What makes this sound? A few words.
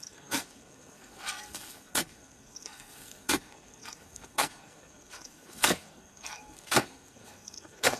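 digging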